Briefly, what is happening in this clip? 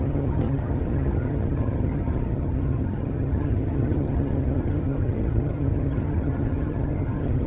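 Excavator's diesel engine running steadily while it grades dirt, a constant low drone.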